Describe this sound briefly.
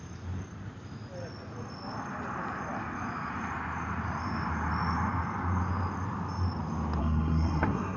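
Crickets chirping in a steady, evenly pulsed high trill over a faint outdoor background noise.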